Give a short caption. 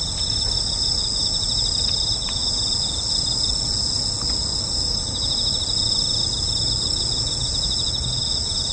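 A chorus of night insects calling continuously, several high-pitched trills layered at different pitches without a break, over a low steady rumble.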